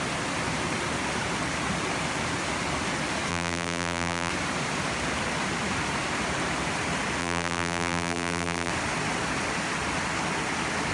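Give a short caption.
Rain-swollen creek water rushing steadily: small waterfalls pouring over rock ledges into a pool and whitewater running between boulders, the creek running high after heavy rain.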